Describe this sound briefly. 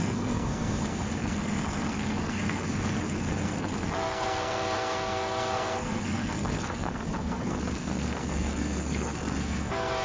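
A Class M2c diesel locomotive hauling a passenger train at speed, with a steady engine drone and wheel-on-rail noise.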